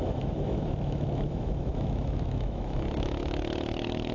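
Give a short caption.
KTM 690 SMC supermoto's single-cylinder four-stroke engine pulling the bike along at road speed, heard from a helmet-mounted camera under heavy wind noise.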